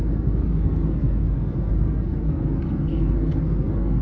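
Car cabin noise while driving: a steady low rumble of tyres on the road and the engine.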